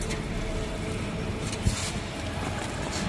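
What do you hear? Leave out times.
Chain link fence weaving machine running with a steady mechanical hum.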